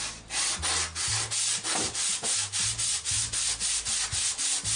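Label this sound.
sandpaper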